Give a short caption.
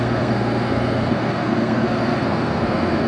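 A crab boat's diesel machinery running steadily at close range: a steady hum over a wash of noise.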